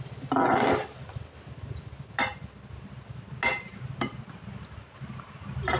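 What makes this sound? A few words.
spoon and pan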